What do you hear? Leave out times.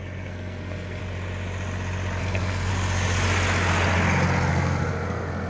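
A motor vehicle passing on the road.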